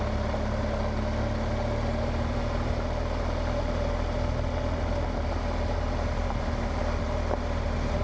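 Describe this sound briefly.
BMW R1200 GS Adventure's flat-twin boxer engine heard from the rider's own bike, with wind and road noise.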